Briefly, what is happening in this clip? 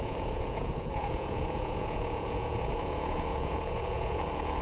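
KTM 1190 Adventure's V-twin engine, fitted with an aftermarket Wings exhaust, running steadily at cruising speed of about 100–120 km/h, heard from on the bike.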